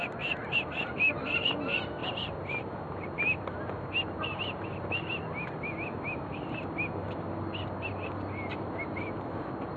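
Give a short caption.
Birds chirping.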